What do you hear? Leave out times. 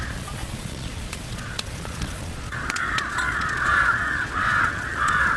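Crows cawing again and again.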